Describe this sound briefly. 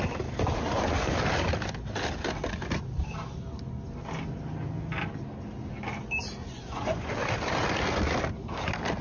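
Hot Wheels blister packs (cardboard cards with plastic bubbles) rustling, crackling and clattering against each other as a hand sorts through a bin of them. The clatter comes in irregular spurts over a steady low hum.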